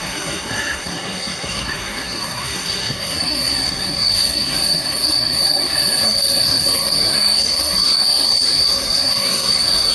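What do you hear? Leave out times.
Class 66 diesel locomotive and a long train of tank-container freight wagons rolling past, a steady rumble of wheels on rail.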